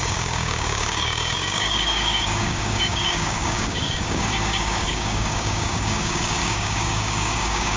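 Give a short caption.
Diesel engines of a John Deere tractor and blue Sonalika and Swaraj tractors running hard together, hauling a heavily loaded sugarcane trailer; loud and steady.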